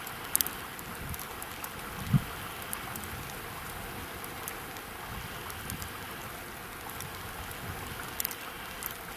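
Falling snow or sleet outdoors: a steady faint hiss with scattered light ticks of flakes landing, and one soft low thump about two and a half seconds in.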